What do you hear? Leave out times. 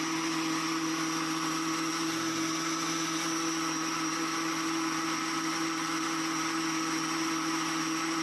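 Electric countertop blender running steadily at one speed, grinding soaked rice and water into a fine batter: an even motor whine over a strong low hum, with no change in pitch or level.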